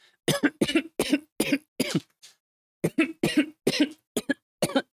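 A man coughing after inhaling vaporizer vapour: two fits of rapid, short coughs with a brief pause between them.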